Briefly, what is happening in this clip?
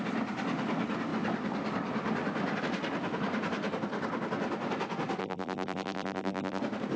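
Rebuilt Bulleid 'Battle of Britain' class steam locomotive passing close with a long train of mineral wagons, the wagons clattering steadily over the rail joints.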